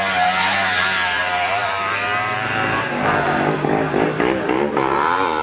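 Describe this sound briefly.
Tuk-tuk (auto-rickshaw) engines revving, the pitch rising and falling unevenly, over a steadier low engine tone.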